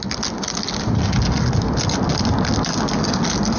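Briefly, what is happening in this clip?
Flashband self-adhesive flashing strip crackling and crinkling as its backing film is peeled off and the strip is handled.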